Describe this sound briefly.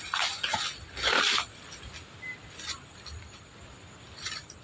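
Intermittent crunching and rustling of dry leaves, twigs and brush as a person steps and moves through undergrowth at the water's edge. There are about six short crunches.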